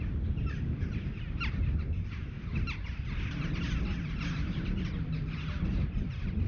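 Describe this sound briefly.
A flock of crows calling with many short overlapping caws, over a steady low rumble.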